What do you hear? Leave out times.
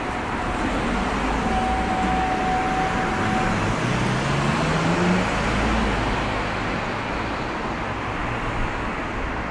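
Street traffic: steady road noise of cars passing.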